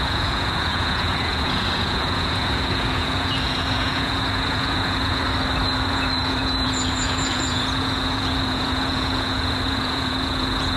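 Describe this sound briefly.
Summer field ambience: a steady, unbroken high insect drone over a low rumble and a steady low hum.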